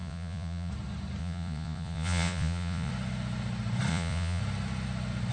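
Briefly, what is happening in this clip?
1981 Jeep Scrambler CJ-8's engine, just started, idling steadily.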